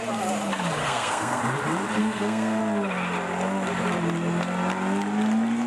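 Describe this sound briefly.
Rally car engines revving hard as the cars pass, pitch rising and falling repeatedly with gear changes and lifts off the throttle.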